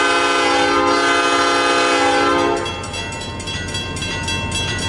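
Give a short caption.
The air horn of EMD GP9 diesel locomotive L&N 411 sounds three blasts as the excursion train approaches.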